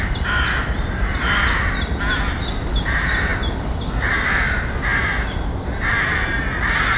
Soundscapes > Nature
An ambience recording at Middleton Lakes, Staffordshire. Day time. Recorded with a Zoom F3 and 2 Em272Z1 Omni directional mics.
recording, nature, field, birds, ambience